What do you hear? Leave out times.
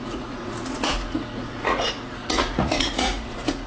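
Kuvings vertical slow juicer running with a steady motor hum, with irregular cracking and knocking as produce is crushed by the auger and pushed down the feed chute.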